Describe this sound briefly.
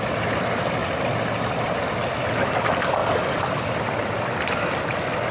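Steady rush of river water running over the shallows, with a few brief sharp ticks.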